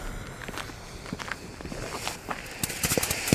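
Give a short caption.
Lesli Red Blink firework fountain: its lit fuse sputters with scattered crackles and ticks.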